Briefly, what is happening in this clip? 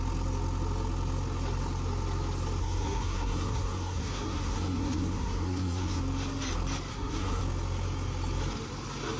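JCB 3DX backhoe loader's four-cylinder diesel engine running steadily under working load as the backhoe digs and dumps soil. A few short knocks are heard along the way.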